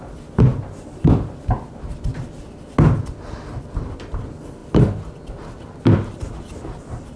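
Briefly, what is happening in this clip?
Wooden rolling pin being worked back and forth over sheets of puff pastry on a kitchen worktop.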